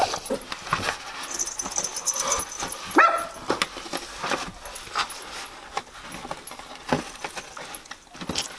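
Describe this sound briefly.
Siberian husky ripping and chewing at a cardboard box with its teeth, the cardboard tearing and crackling in a run of sharp irregular snaps and scrapes.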